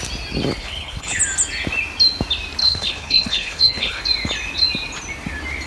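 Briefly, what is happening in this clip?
Several songbirds singing and calling at once in a woodland, overlapping chirps and trills with quick runs of repeated high notes, over a faint steady low hum.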